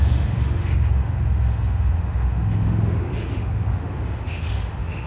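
A flock of gulls calling, many short harsh calls scattered throughout, over a steady low rumble.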